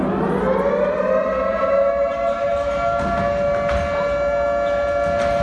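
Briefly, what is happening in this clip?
Air-raid siren sound played over a hall's loudspeakers.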